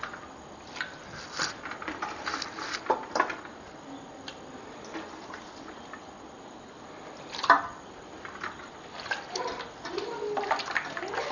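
Mostly quiet, with faint scattered wet clicks and taps as raw chicken pieces go into a bowl of milk-and-vinegar marinade; a sharper click about seven and a half seconds in.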